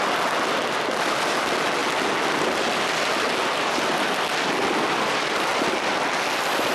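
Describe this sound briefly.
Dense, unbroken crackling of many fireworks and firecrackers going off at once, a barrage of countless small pops and bangs.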